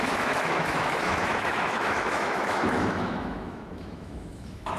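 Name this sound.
applause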